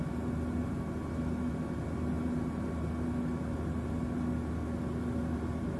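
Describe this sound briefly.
Jet airliner cabin noise: a steady drone of engines and rushing air, with a constant low hum running through it.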